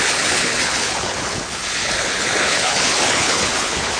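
Small waves breaking and washing up a sandy beach in a steady surf wash, dipping briefly a little before the middle and then building again.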